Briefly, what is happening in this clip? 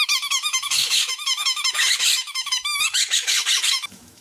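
Pet birds, parrots among them, calling: a loud burst of rapid squawking chatter.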